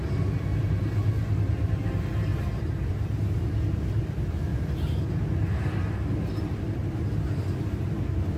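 Bus engine and road noise heard from inside the cabin while driving: a steady low drone.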